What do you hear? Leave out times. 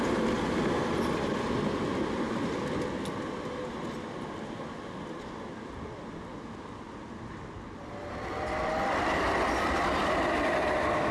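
Street traffic, with cars and an articulated Tatra KT4 tram rolling past on its rails.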